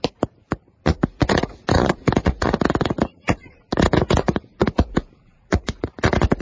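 A string of firecrackers going off as a rapid, irregular crackle of sharp pops, with short pauses between bursts.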